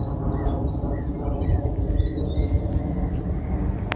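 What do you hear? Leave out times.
Steady low rumble of a jet airliner descending on approach, passing above the cloud layer, with small birds chirping faintly.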